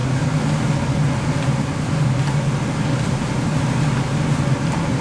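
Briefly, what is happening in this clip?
Steady low hum of candy-factory machinery, with a few short clicks and knocks.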